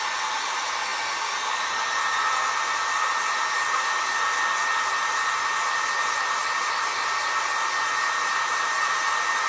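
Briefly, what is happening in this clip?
Handheld heat gun running: its fan spins up with a rising whine as it is switched on, blows steadily.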